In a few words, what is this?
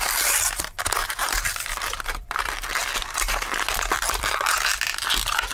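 blister pack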